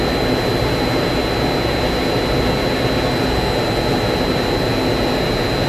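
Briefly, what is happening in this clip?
Steady machinery noise from vacuum-system equipment, with a constant high whine and a lower hum, unchanging and with no clicks or valve strokes.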